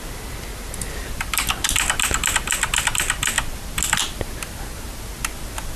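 Computer keyboard typing: a quick run of about a dozen keystrokes in the first half, then a few scattered key taps.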